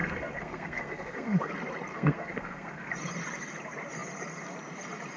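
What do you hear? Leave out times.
Underwater rushing and bubbling water noise as a diver descends trailing a stream of exhaled bubbles.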